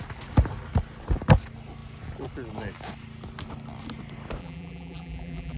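Several sharp knocks of wooden beehive boxes and covers being handled, bunched in the first second and a half with the loudest about one and a half seconds in, over the steady low hum of a small engine running.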